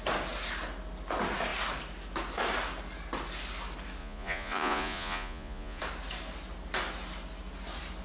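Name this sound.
floor squeegee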